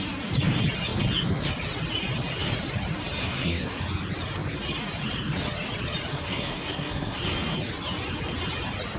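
Oriental magpie-robin singing, a run of short repeated chirps and whistles over a steady low rumble, with a sharp thump about half a second in.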